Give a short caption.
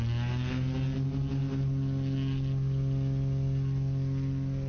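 Britten-Norman Trislander's Lycoming O-540 six-cylinder piston engines and propellers, heard from inside the cabin.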